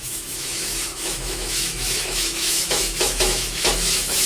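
Handheld eraser rubbing across a whiteboard in repeated wiping strokes, a dry scrubbing sound as the writing is cleared off.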